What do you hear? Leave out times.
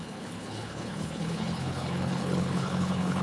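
Cessna 172's piston engine and propeller running at low taxi power, heard inside the cabin.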